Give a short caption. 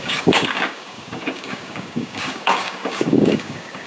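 Irregular metallic clicks and ticks from a hand tool undoing a 10 mm bolt that holds a car door handle.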